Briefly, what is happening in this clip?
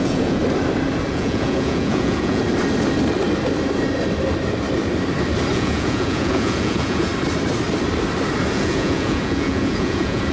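Manifest freight train rolling past at close range, its steel wheels clacking and rumbling over the track in a steady, loud stream.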